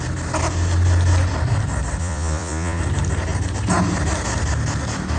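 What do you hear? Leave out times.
A rolled-up hedgehog huffing and puffing as a hand prods it.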